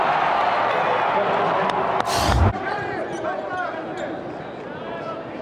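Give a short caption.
Courtside sound from a coach's wireless mic: his shouts and claps over an arena crowd cheering, with a basketball bouncing on the hardwood.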